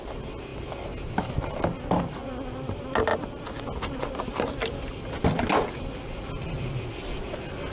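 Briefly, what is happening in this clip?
Steady, high-pitched chirring of summer insects, with honeybees humming around the open hives.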